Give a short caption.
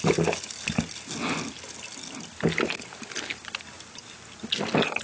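Close-miked drinking of canned cola.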